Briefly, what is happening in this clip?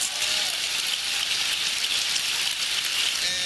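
A large audience applauding: dense, steady clapping that holds at one level throughout.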